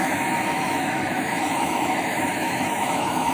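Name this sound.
heating tool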